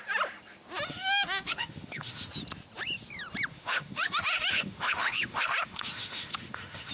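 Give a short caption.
Black-billed magpie giving begging calls.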